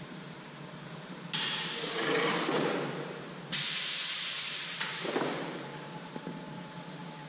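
Two sudden hisses of compressed air, about two seconds apart, from the pneumatic gripper of an apple-bin handling robot as it grips and lifts a wooden bin off a stack. Each starts loudly and fades over a second or two, with a few clicks, over the steady hum of the line.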